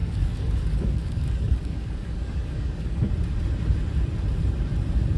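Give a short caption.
Steady low rumble of a car's engine and tyres on a wet road, heard from inside the cabin.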